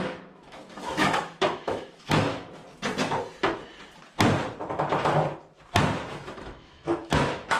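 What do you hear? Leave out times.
KA-BAR 1245 tanto knife stabbed over and over into a car door's sheet-metal skin.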